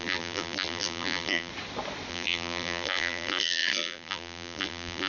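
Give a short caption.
Metal spoon and fork clinking and scraping against a ceramic bowl of bakso meatball soup, with slurping of noodles and broth.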